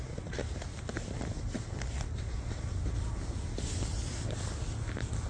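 Footsteps crunching on snow at walking pace, some crunches sharper than others, over a steady low rumble.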